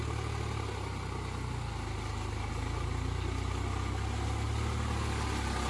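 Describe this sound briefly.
Swaraj 735 FE tractor's three-cylinder diesel engine running steadily under load as it drags its iron cage wheels through flooded paddy mud.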